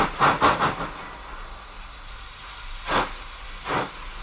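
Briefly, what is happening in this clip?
'D' class 4-4-0 steam locomotive No. 31577 starting a train away up a 1 in 200 gradient. A steady hiss comes first.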